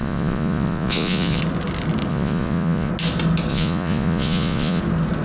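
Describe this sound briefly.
Steady low room hum.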